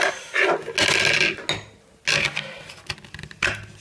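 Rubbing and scraping as a knife sheath is handled against clothing close to the phone, in several short bursts, with one sharp click near the end.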